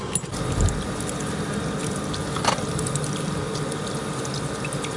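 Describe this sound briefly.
Water running from a caravan sink tap while dishes are washed, with frequent clinks of dishes and utensils and a steady hum underneath.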